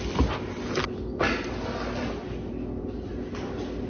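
Wooden spoon and plastic spatula stirring a coarse potting mix of coco coir, orchid bark and charcoal chunks in a plastic tub: scraping and crunching, with a few knocks in the first second and a half.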